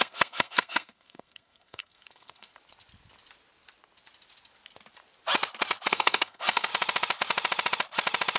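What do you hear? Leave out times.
Airsoft rifle firing.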